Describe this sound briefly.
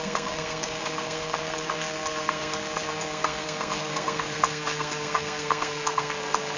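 The motors and propellers of a radio-controlled model Heinkel He 219 in flight, heard from a camera mounted on the model.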